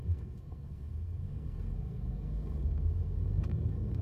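Low, steady rumble of a car heard from inside the cabin, growing slightly louder, with a brief thump about a third of a second in.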